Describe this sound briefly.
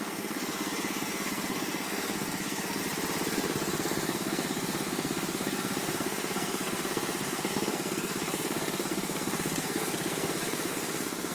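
Honda GX200-clone single-cylinder go-kart engine with an F200 exhaust pipe, running steadily at idle.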